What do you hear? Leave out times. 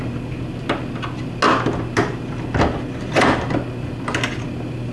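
Plastic ice maker housing clicking and knocking as a Phillips screwdriver backs out its mounting screws and the unit is worked loose from the freezer wall.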